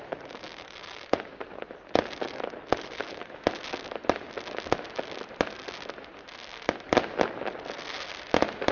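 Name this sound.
fireworks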